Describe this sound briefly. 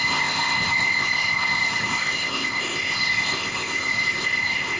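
Electric car polisher running with a steady high whine, its foam pad polishing the paint of a car's hood.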